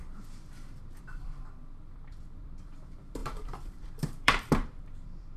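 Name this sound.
pack wrapper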